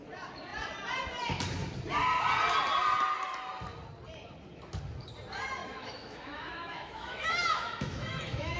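Indoor volleyball rally: the ball is struck with a sharp smack about a second in, among further ball contacts and players calling out, all echoing in a large gym.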